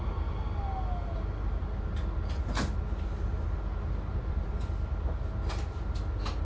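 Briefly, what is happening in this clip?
Class 442 (Bombardier Talent 2) electric multiple unit's traction drive whining over the steady low rumble of the running train, heard from the driver's cab.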